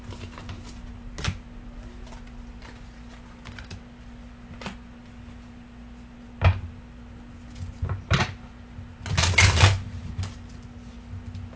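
Tarot and oracle cards handled on a tabletop: scattered taps and clicks of card edges as they are gathered and laid down, then a short, dense rustle of cards being shuffled and spread a little before the end. A steady low hum runs underneath.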